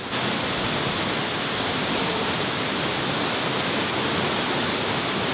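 Waterfall pouring into a rock pool: a steady, full rush of falling water that gets louder a moment in and then holds.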